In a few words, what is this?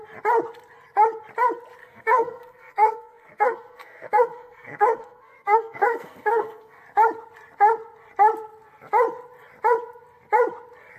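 dog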